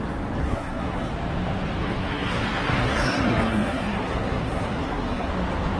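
City street traffic noise, with a vehicle passing and swelling loudest about two and a half to three and a half seconds in.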